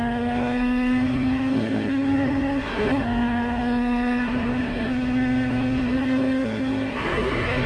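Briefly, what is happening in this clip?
Single-seater race car's engine heard from the cockpit at speed.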